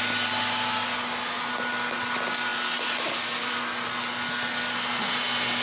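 Steady mechanical hum with a low tone that drops out about a second in and comes back near the end, and a few light clicks in the middle.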